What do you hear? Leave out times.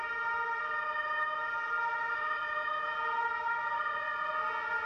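A steady whine made of several held tones, unchanging in pitch and level, of the kind a standing electric train's electrical equipment gives off at a station.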